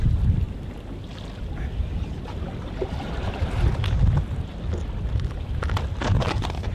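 Wind buffeting the microphone in uneven gusts, with the sea behind it; about five and a half seconds in, a quick run of sharp clicks and crackles.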